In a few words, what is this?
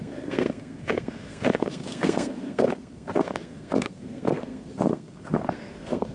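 footsteps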